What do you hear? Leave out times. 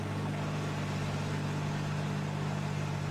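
Skid-steer loader's engine running while it scoops and carries soil, the engine speed rising and falling several times as it works.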